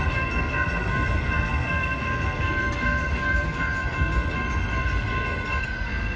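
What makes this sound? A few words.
train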